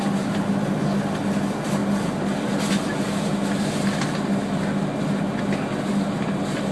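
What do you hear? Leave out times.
Steady running noise inside the cabin of a moving E3-series Shinkansen, with a constant low hum under it and a few faint clicks.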